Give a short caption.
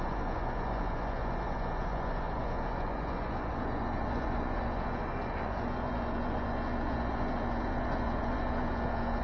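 Outdoor central air-conditioner condenser unit running: a steady fan rush with a constant compressor hum.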